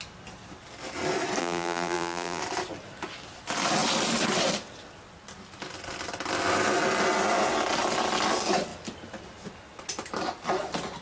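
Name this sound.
tire cutting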